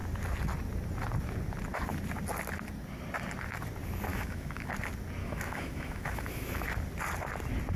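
Footsteps of a person walking outdoors: irregular crunching steps, about one or two a second, the sharpest about one and a half and two and a half seconds in, over a steady low rumble.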